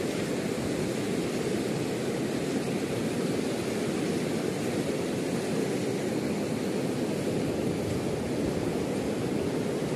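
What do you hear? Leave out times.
Steady rushing of a fast-flowing mountain river.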